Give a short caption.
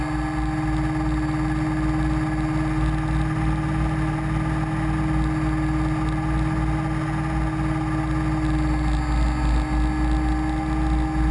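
Align T-Rex 550E electric RC helicopter in flight, heard from a camera mounted on the aircraft: its motor, gears and rotor make a loud, steady drone of several held tones, the pitch sagging slightly a couple of times.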